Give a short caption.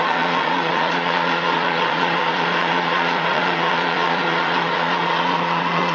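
Spraying machine running under power: its air compressor and screw pump give a steady, unbroken mechanical drone with a constant low hum.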